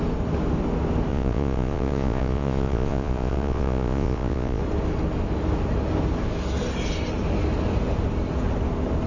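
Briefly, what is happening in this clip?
Intercity bus's engine and road noise heard from inside the cabin while cruising: a steady low rumble with a constant engine hum.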